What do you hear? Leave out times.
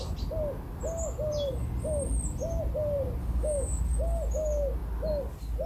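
A dove cooing.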